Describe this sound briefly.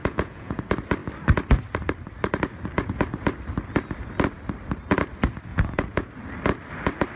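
Aerial fireworks bursting.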